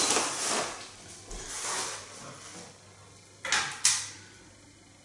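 Gear being handled as a tripod is pulled free of a backpack's side straps: rustling of pack fabric and straps, then two short, sharp clatters about three and a half seconds in, followed by quiet.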